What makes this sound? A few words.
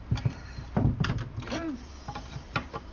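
hand tools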